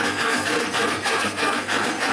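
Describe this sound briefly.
Spoon scraping around a metal mesh strainer, working fruit juice and pulp through it in quick repeated rubbing strokes.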